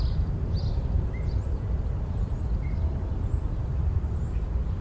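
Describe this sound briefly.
Outdoor ambience.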